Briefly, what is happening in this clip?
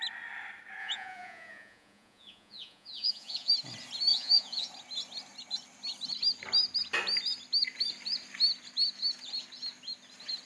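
Newly hatched chicken chicks peeping.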